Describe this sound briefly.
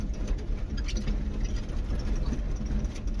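A vehicle running over a rough dirt road bed, with a steady low rumble.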